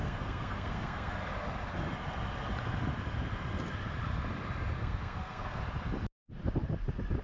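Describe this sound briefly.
Toyota LandCruiser driving a soft sandy bush track in high-range four-wheel drive: steady engine and tyre rumble with wind buffeting the microphone.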